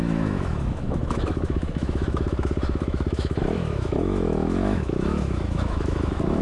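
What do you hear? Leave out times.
Honda CRF250RX dirt bike's 250 cc four-stroke single accelerating hard, revving up and dropping in pitch again and again as it shifts through the gears.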